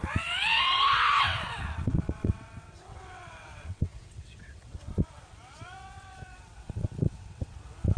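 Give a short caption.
Canada lynx screaming.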